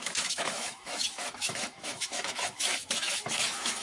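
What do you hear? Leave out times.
A cat's claws scratching and scraping at a hard, smooth surface: a dense, irregular run of rasping scrapes.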